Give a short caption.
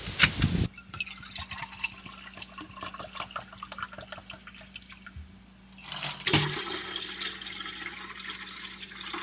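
Water poured from an enamel mug into a small camping pot on a camper van's gas stove, among clinks and clicks of mugs and cookware.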